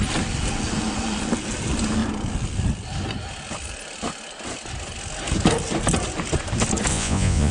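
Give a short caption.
Mountain bike riding fast down a dirt trail: a steady rush of wind on the microphone with knocks and rattles from the bike over bumps.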